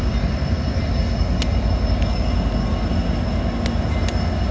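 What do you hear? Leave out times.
Diesel locomotive of a Coaster commuter train rumbling as it pulls away, growing gradually fainter.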